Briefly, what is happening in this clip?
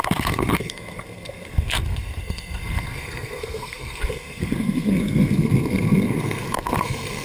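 Scuba diver's regulator underwater.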